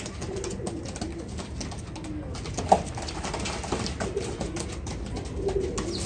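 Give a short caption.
Domestic pigeons cooing in a coop: low, repeated warbling coos from several birds.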